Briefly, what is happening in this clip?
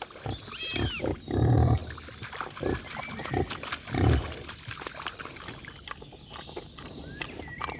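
Wild boar grunting.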